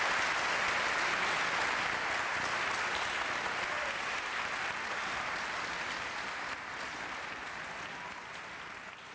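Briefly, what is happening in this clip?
Concert audience applauding after the final chord of a piano concerto.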